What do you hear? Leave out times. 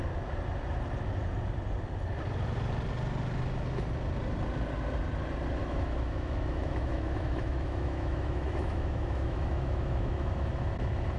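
Yamaha motorcycle riding at a steady pace: the engine runs continuously under a heavy, deep rumble of wind and road noise on the bike-mounted camera's microphone.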